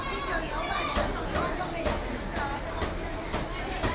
秀美市場, 新莊區, New Taipei City - Traditional marke
Traditional vegetable market, Binaural recordings, ( Sound and Taiwan - Taiwan SoundMap project / SoundMap20121115-29 )
15 November 2012, 17:59